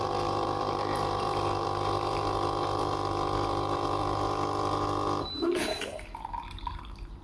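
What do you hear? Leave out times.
Noon East 19-bar multi-capsule espresso machine's pump humming steadily as it pushes hot water through on a first-run cleaning cycle.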